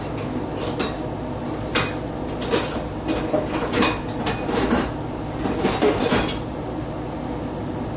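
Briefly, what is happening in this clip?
Kitchenware clinking and knocking.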